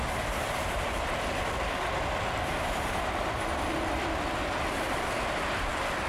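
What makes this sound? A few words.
road traffic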